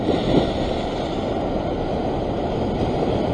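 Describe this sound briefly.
Ocean surf washing against a rock ledge, a steady rushing with wind buffeting the microphone.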